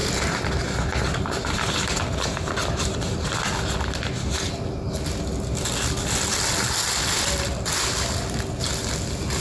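Paper food wrapping and a thin plastic bag being handled: scattered small rustles and taps, then louder crinkling of the plastic bag a little past the middle.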